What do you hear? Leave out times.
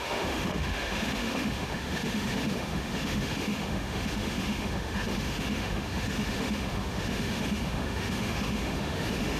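LNER Azuma train passing along the platform.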